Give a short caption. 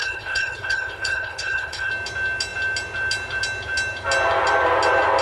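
A grade-crossing bell rings in steady, rapid strikes.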